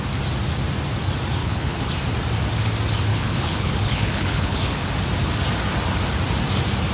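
Meadow ambience: a steady wind hiss through grass with a low rumble, and faint short bird chirps a few times.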